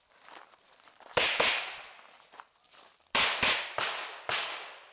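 Revolver shots fired in quick pairs, about a quarter second apart: one pair about one and a half seconds in and a louder pair about two seconds later, with a weaker shot between and one after. Each sharp crack trails off in an echo over about a second.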